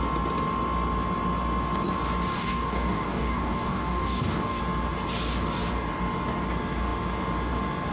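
Toshiba e-Studio 166 copier idling with a steady high whine over a low hum. A few short rustles and one soft knock come near the middle.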